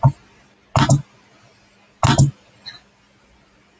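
Clicking at a computer: three quick double clicks spaced about a second apart, then a faint tick.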